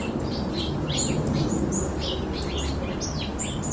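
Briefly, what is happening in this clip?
Small songbirds chirping and singing: many short, high notes and brief twittering phrases on and off throughout, over a faint low background rumble.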